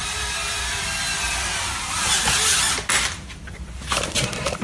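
Mini quadcopter's tiny motors and propellers whining steadily, swelling louder, then cut off by a sharp knock about three seconds in, followed by a few lighter knocks.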